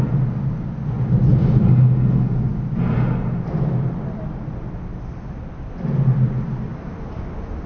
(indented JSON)
{
  "title": "berlin, baumschulenweg: autobahnbrücke - borderline: berlin wall trail, highway bridge",
  "date": "2011-09-24 13:40:00",
  "description": "traffic noise under the bridge\nborderline: september 24, 2011",
  "latitude": "52.46",
  "longitude": "13.46",
  "altitude": "32",
  "timezone": "Europe/Berlin"
}